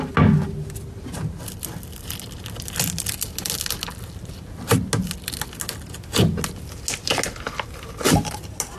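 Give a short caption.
Clear yellow slime with yellow cubes mixed in, squeezed and stretched by hand.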